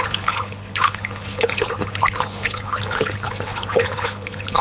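Water sloshing and splashing in a plastic bucket as a bare hand stirs salt into it to dissolve it, with many small irregular splashes. A steady low hum runs underneath.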